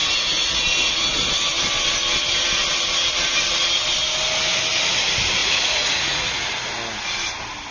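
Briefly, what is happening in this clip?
Angle grinder on a homemade sliding jig, its cutting disc grinding a bevel along the edge of a ceramic wall tile: a steady high motor whine mixed with gritty grinding noise.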